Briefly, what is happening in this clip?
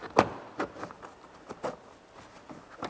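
Plastic interior kick panel of a 1990 GMC K1500 being handled and pressed into place: a series of sharp plastic clicks and knocks.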